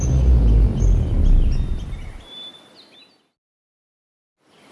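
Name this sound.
birds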